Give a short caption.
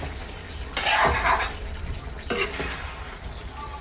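A wooden spatula stirring and scraping food around a steel kadai over a gas flame.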